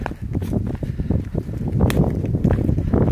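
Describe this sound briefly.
Wind buffeting a phone's microphone.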